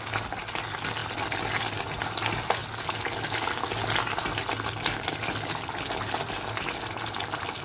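Thick tomato gravy with chicken pieces bubbling and sizzling in a karahi on a medium flame, stirred with a spatula, with an occasional sharp click: the bhuna stage, as the masala is fried down.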